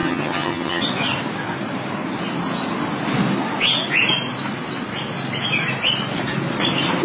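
Birds chirping: short high chirps, each falling in pitch, come at irregular intervals over a steady background hiss.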